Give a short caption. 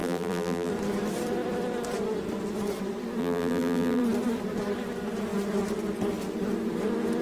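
A swarm of bees buzzing: many overlapping wavering hums that run steadily, with a bee swelling louder now and then as it passes close.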